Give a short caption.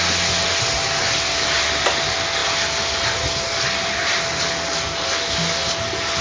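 Marinated chicken strips sizzling in hot sunflower oil in a frying pan, stirred with a spatula that scrapes the pan now and then.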